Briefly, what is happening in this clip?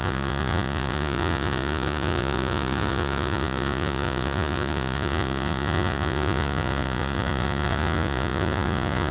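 Engine of a small fishing boat running steadily under way, a constant low drone, with the wash of the wake along the hull.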